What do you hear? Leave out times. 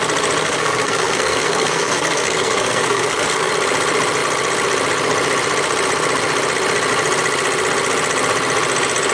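Four-thread, two-needle serger (overlock machine) running steadily at speed, stitching a rolled hem along the fabric's edge.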